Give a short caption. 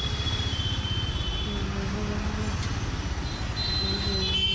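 Royal Enfield Himalayan's single-cylinder engine running at low speed in congested road traffic, with other vehicles' horns tooting again and again over the steady rumble.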